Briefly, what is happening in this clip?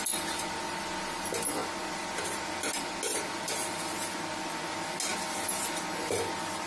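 Battery-powered 24 V induction cooktop running at 700 watts under a griddle, giving a steady high hum. Over it come scattered sharp clinks and knocks of kitchen utensils.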